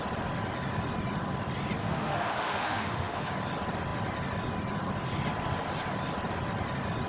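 Steady noise of a large stadium crowd, swelling a little about two and a half seconds in, with a faint steady high tone running underneath.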